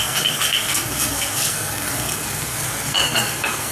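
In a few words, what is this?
pepper mill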